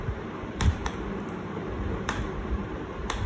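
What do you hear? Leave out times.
Five short, sharp clicks of laptop parts and tools being handled during disassembly, over a steady background hiss like a fan.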